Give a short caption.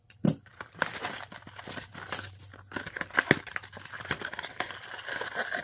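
A cardboard trading-card blaster box being handled and torn open: scattered taps and scrapes.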